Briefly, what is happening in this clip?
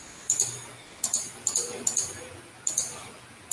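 Keystrokes on a laptop keyboard.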